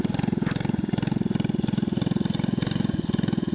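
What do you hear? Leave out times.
A 49cc gas mini bike's small engine running continuously as the bike is ridden.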